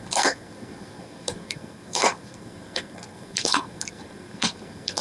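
Tarot cards being dealt from the deck and laid onto a cloth-covered table: about a dozen soft, short flicks and taps at an uneven pace as each card slides off the deck and is set down.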